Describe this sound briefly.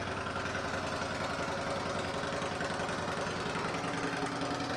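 A short steady hum.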